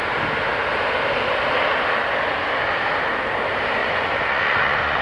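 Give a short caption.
Steady jet noise from a Boeing C-17 Globemaster III's four Pratt & Whitney F117 turbofan engines running on the ground, as the transport reverses under its own thrust.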